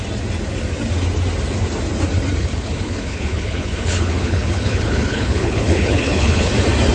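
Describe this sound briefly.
Double-stack intermodal freight train's container cars rolling past.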